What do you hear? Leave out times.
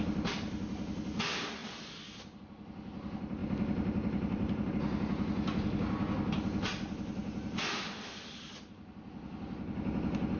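Semi-automatic PET bottle blow-moulding machine cycling.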